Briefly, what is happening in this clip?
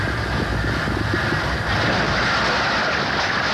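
Earthquake shaking a shop: a continuous deep rumble with dense, steady rattling and clattering of goods on the shelves.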